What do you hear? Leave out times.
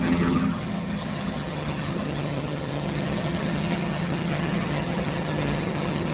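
Pressure washer running steadily while its spray jets work under a 15-inch surface cleaner pushed over concrete.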